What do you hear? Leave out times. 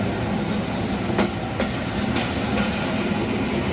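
A train of railway passenger carriages rolling past close by, with a steady rumble of wheels on rail. Irregular metallic clacks come as the wheels cross rail joints and pointwork.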